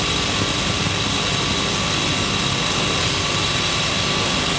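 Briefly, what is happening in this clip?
Steady, loud hiss and low hum with faint steady whistling tones and no distinct events: the background noise of an old 1983 recording's soundtrack.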